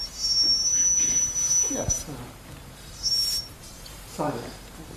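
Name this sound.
whistling tone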